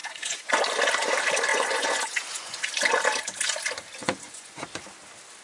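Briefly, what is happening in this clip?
Water pouring and splashing.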